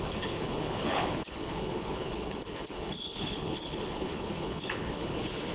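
Light metallic clicks, scrapes and small taps from a hand tool and small screws being worked by hand on a compressor's metal cowl, with a brief high metallic squeak about halfway through.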